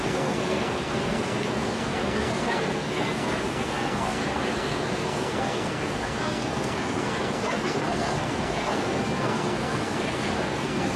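Indistinct voices and chatter over a steady background noise in a large gym, with no single voice standing out.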